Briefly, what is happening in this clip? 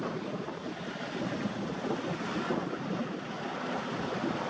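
Sikorsky UH-60 Black Hawk helicopter flying overhead with a heavy slung load on a long line. Its twin-turbine engines and rotor make a loud, steady sound with a rapid chop from the blades.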